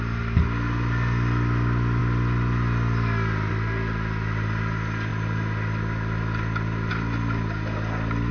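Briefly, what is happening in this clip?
Old John Deere lawn tractor's engine running steadily under load while pushing snow with its front blade, its pitch dipping slightly now and then.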